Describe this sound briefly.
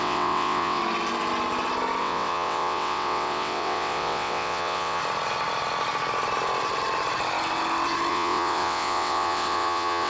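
Small two-stroke engine of a motorized bicycle kit running steadily at idle, its pitch wandering slightly up and down.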